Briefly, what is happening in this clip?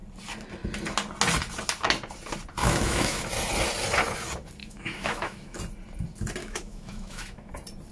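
Paper rustling and light clicks and taps as sheets and strips of paper are handled and a plastic deckle-edge tear ruler is set down and slid on a cutting mat.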